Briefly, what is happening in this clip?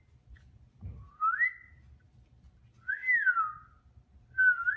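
Whistling: a string of about ten short whistled phrases, each sliding up and down in pitch, with short gaps between them.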